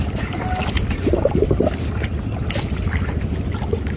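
Sea water lapping and sloshing against the hull of a small rocking fishing boat, over a steady low rumble, with a few faint clicks and short squeaks about one and a half seconds in.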